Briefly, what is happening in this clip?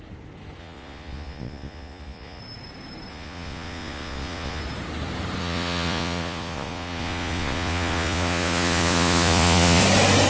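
Heavy dump truck towing a trailer passing close by.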